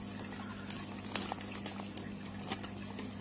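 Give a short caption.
Thin plastic bag crinkling as fingers work at its tied neck and open it, in many small irregular crackles.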